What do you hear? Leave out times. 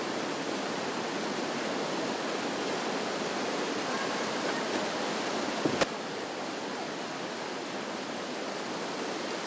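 Steady rush of whitewater rapids.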